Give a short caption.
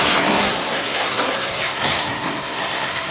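Two-storey building collapsing: a long, loud crash of falling masonry and concrete.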